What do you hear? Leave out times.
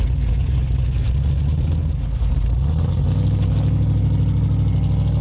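Classic American V8 car engine running with a loud, steady low rumble.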